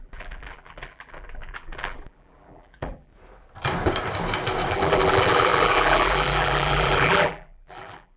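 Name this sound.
drill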